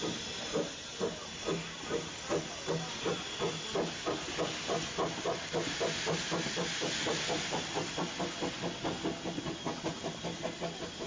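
Steam locomotive pulling away, its exhaust beats quickening from about two a second to four or five a second as it gathers speed, over a steady hiss of escaping steam.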